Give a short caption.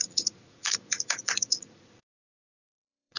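Typing on a computer keyboard: quick runs of keystrokes broken by short pauses.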